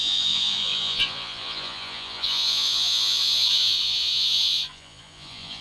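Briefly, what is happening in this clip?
A scuba diver breathing through a regulator underwater.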